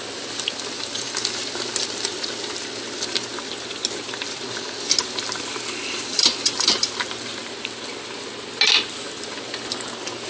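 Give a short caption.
Creamy mushroom sauce simmering and bubbling in the stainless inner pot of a Power Quick Pot electric pressure cooker, hot from the sauté setting.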